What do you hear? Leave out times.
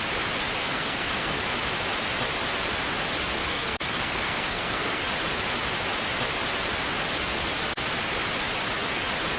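TV static: a steady, unbroken hiss of white noise, heaviest in the treble.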